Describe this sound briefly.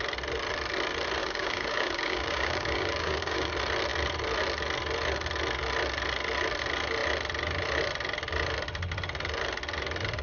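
A vehicle engine revving up and down in several pulls as it drags a log over the ground.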